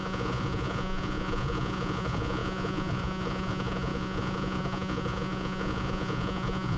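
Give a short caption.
Motorcycle engine, likely a BMW G650 Xcountry single, idling steadily in traffic.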